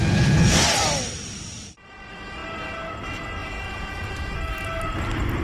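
Street noise with an emergency vehicle siren. The sound cuts abruptly about one and a half seconds in, and then a steady, many-toned siren sound slowly grows louder.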